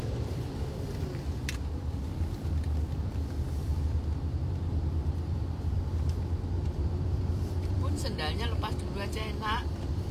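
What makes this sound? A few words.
car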